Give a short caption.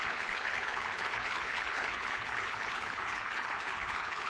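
Audience applauding.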